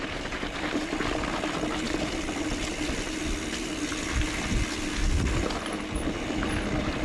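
Mountain bike rolling along a dirt and rock trail: a steady rush of tyre and riding noise with a faint steady hum, and a few low thumps about four to five seconds in.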